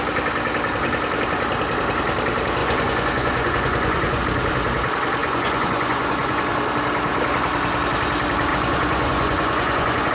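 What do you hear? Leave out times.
Diema DL 8 narrow-gauge diesel locomotive running with a train of tipper wagons. It is first heard from aboard the wagons, with a few sharp knocks over the track. Later its engine sound builds steadily with a rising whine as the train draws closer.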